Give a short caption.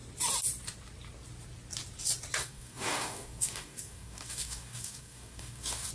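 Paper banknotes and a clear plastic binder envelope being handled: soft, irregular rustling and crinkling.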